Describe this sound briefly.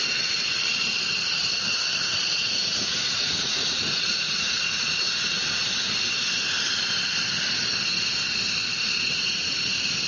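McDonnell Douglas F-15E Strike Eagle twin turbofan engines running at taxi power: a steady high turbine whine over a low rumble, its pitch sliding up and down a couple of times.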